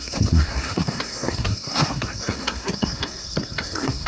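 Footsteps on a stone and gravel trail: a walking rhythm of short scuffs and clicks, several a second.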